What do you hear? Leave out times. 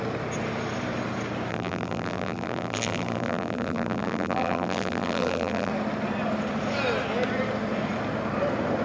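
Diesel engines of a 166-foot crab fishing vessel running at slow speed, heard as a steady low hum made of two held tones.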